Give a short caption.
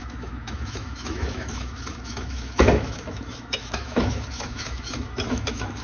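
Wire whisk beating béchamel sauce in a stainless steel pot: a fast, continuous run of clicks and scrapes of the wires against the metal.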